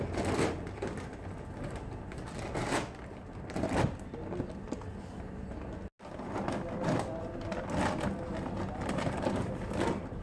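Commercial wet grinder (pulveriser) running, with irregular clattering knocks over a steady noisy rumble. The sound drops out completely for a moment about five and a half seconds in.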